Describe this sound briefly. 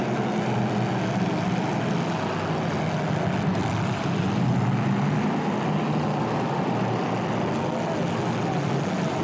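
Engines of several demolition derby cars running hard together, a loud, continuous mechanical din that stays at an even level throughout.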